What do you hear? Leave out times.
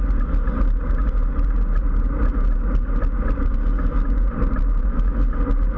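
Steady wind rush and low road rumble on a GoPro mounted on a road bike riding at speed, loud and unbroken.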